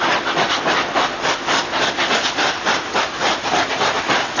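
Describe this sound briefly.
Two steam locomotives working hard on a steep climb: NSWGR 36 class 4-6-0 No. 3642 and 59 class 2-8-2 No. 5910 double-heading, giving rapid, regular chuffing exhaust beats with steam hiss.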